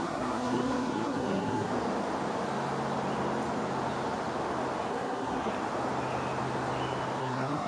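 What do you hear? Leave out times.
Steady rumble of distant motor traffic.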